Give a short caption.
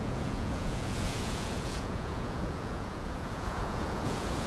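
Heavy surf.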